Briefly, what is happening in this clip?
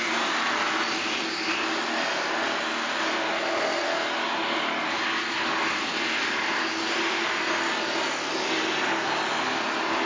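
Small pneumatic air hammer with a flat bit hammering continuously on a steel body panel, planishing out dents. It is a loud, steady, rapid buzz that starts suddenly and keeps an even level throughout.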